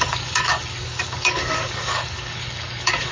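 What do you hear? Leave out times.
Diced potatoes and bell peppers frying in a cast-iron skillet, sizzling steadily while a spoon stirs and scrapes them, with frequent sharp clicks and knocks of the spoon against the pan. A steady low hum runs underneath.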